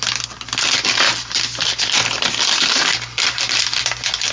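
Plastic parts bag crinkling as it is handled and rummaged through, in a dense irregular crackle, over a steady low hum.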